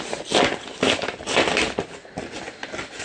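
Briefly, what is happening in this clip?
Brown kraft-paper envelope being opened and handled, its paper rustling and crinkling in irregular crisp bursts.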